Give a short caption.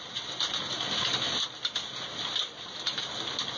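Belt-and-pulley drive of a chakki flour mill running off an old Ruston Hornsby diesel engine: spinning pulleys and flat belts whirring with a steady hiss and many rapid, irregular clicks and slaps.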